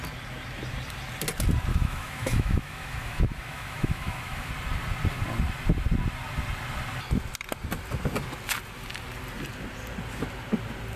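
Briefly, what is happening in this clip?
Irregular knocks, clunks and clicks of metal parts being handled as the spin motor's shaft is aligned with the spin basket shaft of a twin-tub washing machine. A steady low hum runs underneath.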